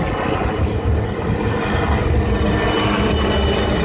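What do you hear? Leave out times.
Light military helicopter of the Alouette III type flying past: its turboshaft gives a steady high whine over the low, pulsing rumble of the rotor.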